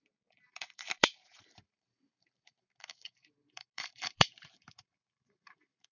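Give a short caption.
Foil wrappers of Topps Chrome football card packs crinkling and tearing as they are opened and handled, in repeated crackly bursts.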